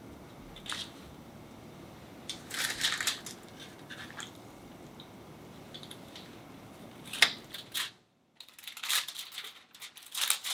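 Aluminium foil crinkling and tearing in short bursts as the foil cover is handled and peeled off a baking dish, with a sharp knock about seven seconds in as the dish is set down.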